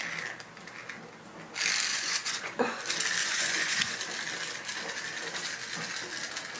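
Small clockwork wind-up toy running: its spring-driven mechanism makes a rapid ratcheting whir of fine clicks. It gets much louder about one and a half seconds in, with a couple of sharper knocks after that.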